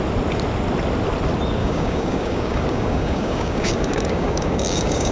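Steady rush of high water gushing over a concrete spillway and churning below it. A quick run of light clicks and rattles comes near the end.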